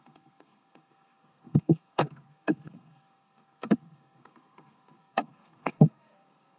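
Computer keyboard keys and mouse buttons clicking: about eight sharp taps in uneven groups as number values are typed into a field, over a faint steady hum.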